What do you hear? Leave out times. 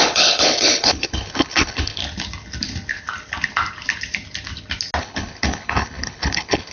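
A whisk beating eggs and sugar in a glass bowl.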